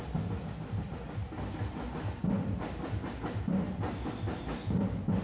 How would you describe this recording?
Summer Carnival in Fuzine. You can hear a bell ringers on this recording.